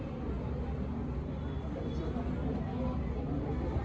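Steady low rumble of background noise with faint, indistinct voices.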